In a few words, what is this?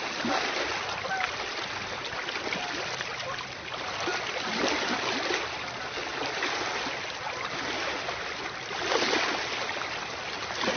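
waves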